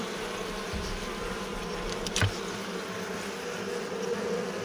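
Honeybees buzzing in a steady hum at an open hive being smoked for a honey harvest, with one sharp click near the middle.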